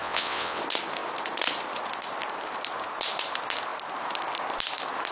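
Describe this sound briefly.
Small wood fire of split kindling sticks crackling.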